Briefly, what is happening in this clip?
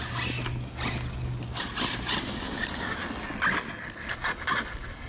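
Arrma Kraton 6S RC truck being driven hard: a high whine that rises and falls in pitch as it speeds up and slows, with scraping and knocks as it runs over the ground.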